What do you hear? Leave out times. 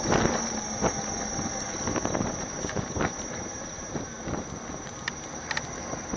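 Gotway MSuper2 electric unicycle riding at a steady speed: wind rushing over the mounted camera's microphone, a faint steady hub-motor whine, and knocks where the wheel rolls over bumps and joints in the pavement.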